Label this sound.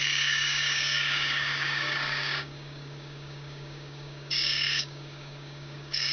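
wood lathe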